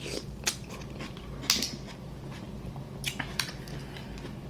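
Mussel shells clicking and clinking as they are handled and pried apart by hand over a glass bowl of broth: about five sharp, irregular clicks.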